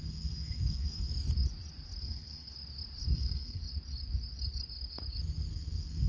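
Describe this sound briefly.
Looped ambient background track: a steady high chirring like crickets over a low rumble with irregular thumps.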